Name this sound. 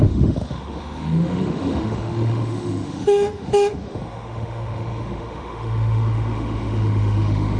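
truck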